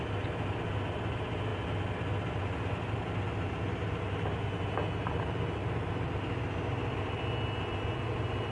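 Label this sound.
machine hum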